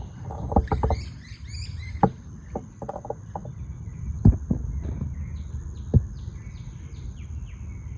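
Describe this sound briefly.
Pond-edge ambience: a low rumble with water lapping and occasional light knocks, small birds chirping faintly, and a faint steady high whine.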